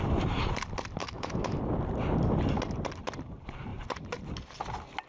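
Airsoft gas pistols firing a string of sharp shots, in quick groups of two to five, over a low rumble in the first half.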